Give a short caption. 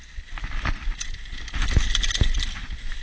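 Mountain bike riding over a rough dirt trail: a constant irregular run of knocks and rattles from the bike over roots and bumps.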